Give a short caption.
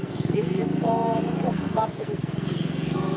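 A motor engine runs steadily.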